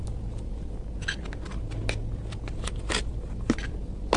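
A snap hair clip being slid onto a cardboard display card: scattered light rustles of the card and small clicks, the sharpest one about four seconds in.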